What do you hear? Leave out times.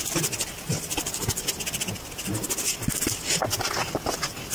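Paintbrush bristles stroking water-based enamel onto cardboard pieces: a faint scratchy brushing.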